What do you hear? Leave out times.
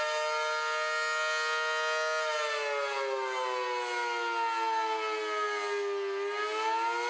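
Model 5T mechanical outdoor warning siren sounding the wavering Attack signal.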